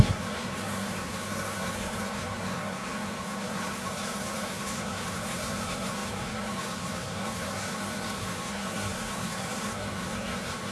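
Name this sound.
hum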